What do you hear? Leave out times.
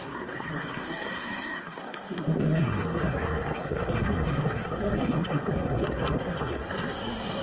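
A scuba diver breathing through a regulator underwater: short hissing inhalations alternating with longer gurgling bursts of exhaled bubbles.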